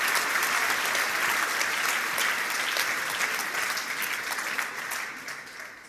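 Audience applauding, steady at first, then dying away over the last two seconds or so.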